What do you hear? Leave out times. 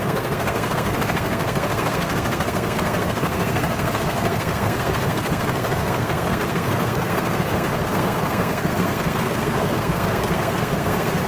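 Corrugated-carton vibrator-stacker running: a steady, rapid, continuous clatter as die-cut corrugated board sheets are shaken on the belts and rollers to knock out the waste scraps.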